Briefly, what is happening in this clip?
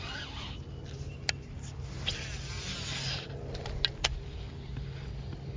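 Baitcasting rod and reel being handled.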